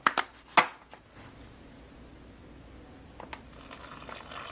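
Foil food pouch crinkling with a few sharp clicks as it is handled, then, about four seconds in, a steady hiss of water being poured from a plastic measuring cup into the pouch of freeze-dried muesli.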